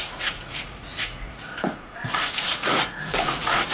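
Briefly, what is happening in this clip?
Hand tools at work on tile, cement and wood: irregular scraping and rubbing with many short knocks and clicks. A few short, high chirps come through now and then.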